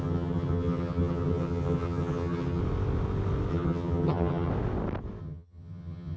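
Motor scooter running steadily under way, with heavy wind buffeting on the microphone. The sound drops away sharply about five seconds in, leaving quieter road noise.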